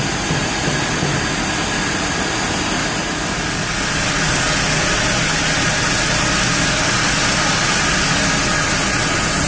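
Artificial rice extrusion line running: a steady, loud machine noise of motors and extruder with a low hum and a broad hiss. It grows louder and hissier about three and a half seconds in.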